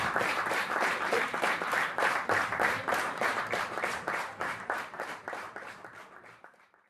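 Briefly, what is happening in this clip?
Audience and choir applauding.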